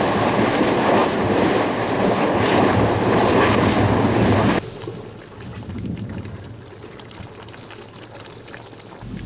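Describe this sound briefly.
Outdoor ambience at the rim of an active volcano's lava lake: wind on the microphone and people's voices over a steady rushing noise like surf.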